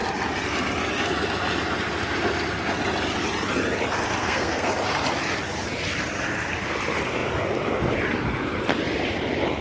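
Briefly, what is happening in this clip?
Water gushing from a large pipe into a pond, a steady rushing.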